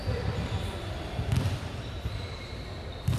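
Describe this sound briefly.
A basketball bounced on a hardwood gym floor: a thud.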